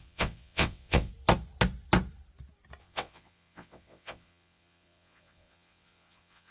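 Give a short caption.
Hammer striking nails into the wooden poles of a coop wall.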